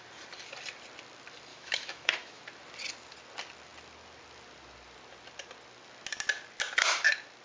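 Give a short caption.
Handheld border punch (Stampin' Up! Scallop Trim Border Punch) pressed down through a strip of cardstock, cutting with clusters of sharp clicks and crunches.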